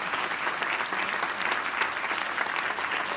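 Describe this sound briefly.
Concert audience applauding, a dense steady clapping just after a string orchestra piece ends.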